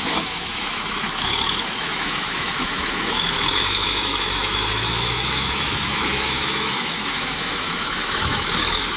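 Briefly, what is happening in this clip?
Kubota tractor's diesel engine labouring through deep paddy mud, its pitch rising and falling again several times as the driver works the throttle.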